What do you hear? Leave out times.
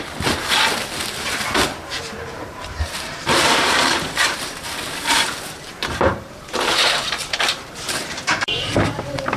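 Thin plastic shopping bag crinkling and rustling as crunchy fried gathiya (nimko) is scooped into it from a metal tub and the filled bag is pressed and handled, with irregular crackles and knocks.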